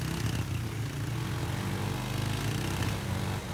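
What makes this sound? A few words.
ATV engine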